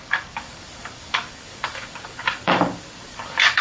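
Small hard-plastic clicks and taps, spread irregularly through a few seconds, as the push lever on a 1989 G.I. Joe Cobra Condor toy's wing is worked to release a small plastic bomb from its magazine. A louder knock comes in the last half.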